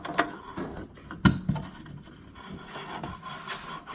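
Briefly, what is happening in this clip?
Hands and a braided nylon recoil rope rubbing and scraping against parts in a snowmobile engine bay as the rope is fed up through its guide tube.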